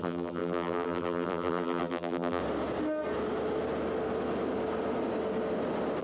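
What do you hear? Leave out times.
An LNER HST's Class 43 diesel power car running loudly as it moves past.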